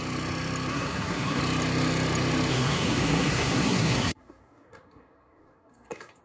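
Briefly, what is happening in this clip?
Small Chinese scooter engine running.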